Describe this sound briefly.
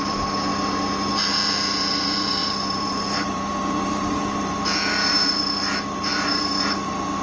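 Single-lip cutter grinder's spindle running with a steady whine while the front end of a two-flute end mill is fed across the grinding wheel. Bursts of hissing grinding come in several passes.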